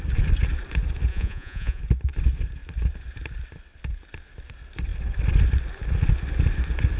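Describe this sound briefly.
Mountain bike descending a dirt and gravel trail at speed: tyres crunch over the loose surface and the bike rattles with frequent small knocks. Wind rumbles on the microphone in surges, louder at some moments than others.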